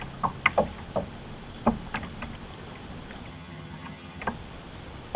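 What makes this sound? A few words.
boat hull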